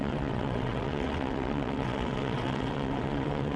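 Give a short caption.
Jet engines of a delta-wing jet in flight overhead, a loud steady roar with a deep rumble underneath.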